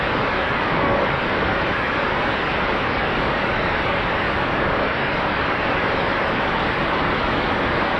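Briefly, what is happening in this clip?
Steady wind rush over the onboard camera of an electric RC F4U Corsair in flight, with the faint steady hum of its electric motor and spinning propeller beneath it.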